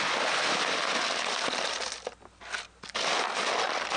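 Bagged ice cubes pouring into a plastic cooler: a dense clatter and crunch of ice that eases about two seconds in, then starts up again about three seconds in as the ice shifts in the cooler.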